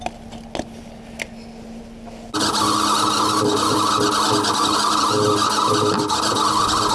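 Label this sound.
welder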